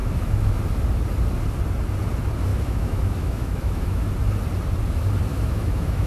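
Steady low rumbling noise with no clear tone, rhythm or separate events.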